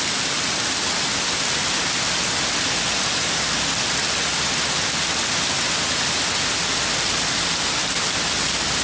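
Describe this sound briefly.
Rain falling steadily in a storm, a dense, even hiss.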